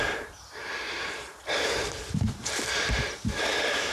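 A person breathing heavily close to the microphone, several airy breaths in a row, with a few low thuds in between.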